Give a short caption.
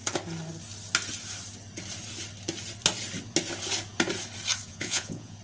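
Metal ladle stirring rice into broth in a metal cooking pot, knocking and scraping against the pot in a run of irregular clicks.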